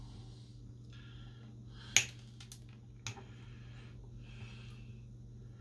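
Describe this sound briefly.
Nail clipper used as a wire cutter, snipping off component leads: a sharp snap with each cut, about nine at uneven intervals.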